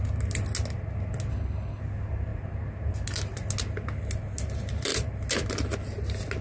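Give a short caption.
Thin clear plastic sleeve handled and peeled off photocards: scattered light crinkles and clicks.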